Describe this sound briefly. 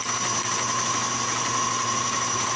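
Small metal lathe running steadily, its motor and belt drive giving a constant hum with a high-pitched whine, while a 5/16 in. drill rod blank turns in the chuck to be faced and center drilled.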